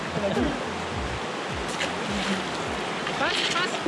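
Shallow river water rushing over stones and past a rubber-tube raft, a steady wash.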